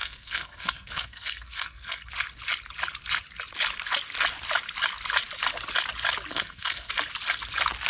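Rapid, even clicking, about five clicks a second, high in pitch and steady throughout.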